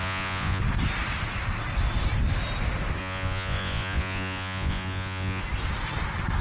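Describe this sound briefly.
Outdoor ambience.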